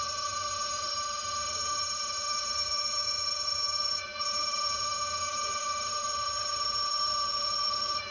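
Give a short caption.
Desktop CNC mill's high-speed spindle whining steadily as a 0.5 mm two-flute end mill cuts an aluminium mold block.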